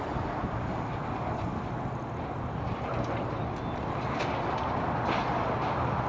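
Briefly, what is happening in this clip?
High-reach demolition excavator running steadily under load while its hydraulic crusher jaws chew into reinforced concrete, with scattered sharp cracks of breaking concrete.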